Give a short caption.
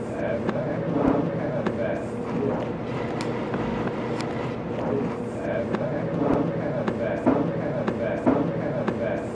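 Indistinct voices over a steady background din, with scattered sharp clicks.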